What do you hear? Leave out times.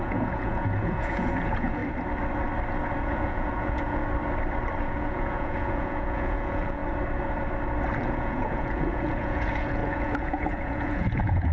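Steady mechanical hum heard underwater in an aquarium tank, from the tank's pumps and filtration, holding several constant tones over a low rumble.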